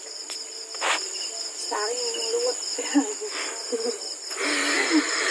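Crickets chirping in a rapid, even, high-pitched pulse that runs on steadily. A sharp click comes about three seconds in.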